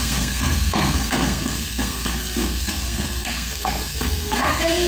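Ground beef sizzling as it starts to brown in a pot, stirred with a spatula that scrapes and knocks against the pot a few times.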